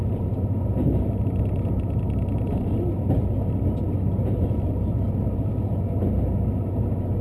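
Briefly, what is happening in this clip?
Steady running noise inside the cabin of a moving limited express diesel train: an even low rumble of wheels on rail and engine, with a few faint knocks.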